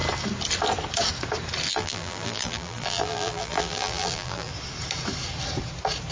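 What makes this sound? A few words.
hand tools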